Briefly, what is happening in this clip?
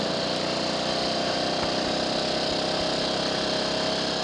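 Small single-cylinder four-stroke engine of a Triumph Trials Cub motorcycle under way, its note climbing and dropping back several times as the throttle is opened and closed.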